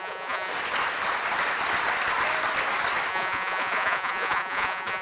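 Arena crowd applauding a point just won in a badminton rally: dense clapping that swells over the first second and thins out near the end.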